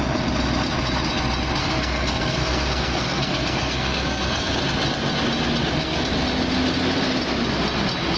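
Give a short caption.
Two EMD GP16 diesel locomotives passing slowly, their engines running steadily with the wheels rolling on the rails.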